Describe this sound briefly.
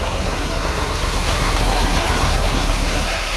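Heavy diesel earthmoving machinery running, a low steady engine drone.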